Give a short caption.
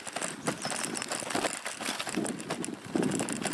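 Bicycle jolting along a rough dirt track, with a constant irregular rattle and knocking from the bike and its bouncing camera boom.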